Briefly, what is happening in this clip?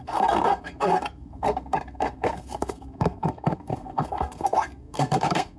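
Hands rubbing and squeezing filled latex balloons: dense runs of scraping, squeaky rubbing strokes.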